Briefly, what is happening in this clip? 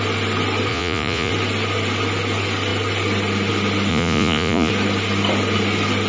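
Indesit IWUC 40851 front-loading washing machine in its wash phase.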